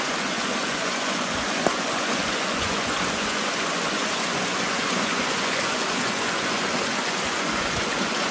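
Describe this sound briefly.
Mountain stream running steadily over rocks, an even rushing water noise.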